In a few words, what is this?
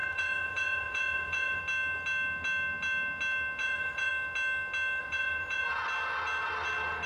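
crossing bell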